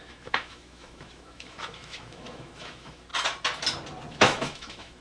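Kitchen clatter from items being handled: scattered light knocks, a cluster of clicks and rattles about three seconds in, and one sharp knock about a second later.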